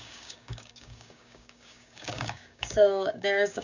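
Soft handling of a ring-binder planner: paper pages and dividers being turned, with a few light clicks. About three seconds in, a woman starts speaking.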